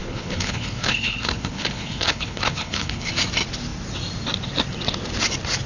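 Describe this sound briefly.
Small knife blade scraping and shaving the wood of a bow-drill hearth board around its charred depression, in glancing strokes that scrape more than cut: a string of short, irregular scratchy clicks.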